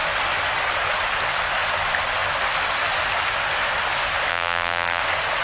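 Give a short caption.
Yarra River water flowing with a steady rushing hiss.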